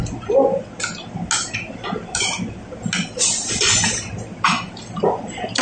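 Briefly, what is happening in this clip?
Tableware clinking during a meal: chopsticks and porcelain spoons tapping and scraping against ceramic bowls and plates, in many short irregular clinks.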